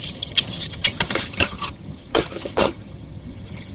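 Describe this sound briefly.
Clear slime mixed with blue glitter and sequins being pressed and poked with the fingers, giving many sharp, irregular clicks and pops, several in quick succession at times.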